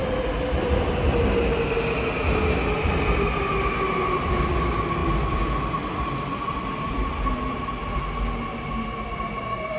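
A Seoul Subway Line 2 electric train braking into the station, with a low rumble and several whines that fall slowly in pitch as it slows.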